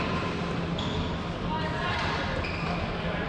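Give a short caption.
Floorball play in an echoing sports hall: sticks and the plastic ball knocking several times at irregular intervals, with players' voices calling over the constant hall noise.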